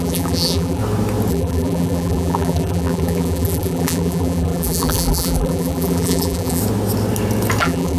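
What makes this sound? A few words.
pliers and wire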